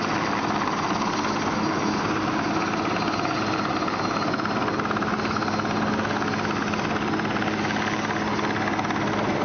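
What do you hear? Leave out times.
Large utility helicopter hovering overhead while lifting a steel lattice tower section on a long line: a steady, unbroken rotor and turbine din with a constant low hum.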